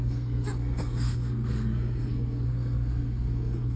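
Mechanical pencil lead scratching on paper in a few short sketching strokes, most of them in the first half, over a steady low hum.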